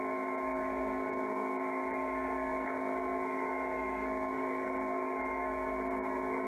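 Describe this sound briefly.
Steady electrical hum made of several fixed tones, unchanging in pitch and level.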